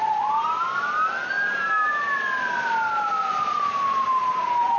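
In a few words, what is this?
siren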